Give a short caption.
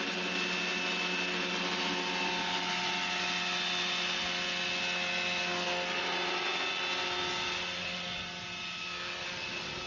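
Electric 600-size Roban Hughes MD500 scale RC helicopter spooling up.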